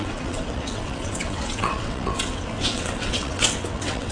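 Close-miked eating sounds: wet chewing and lip smacks, with scattered small clicks.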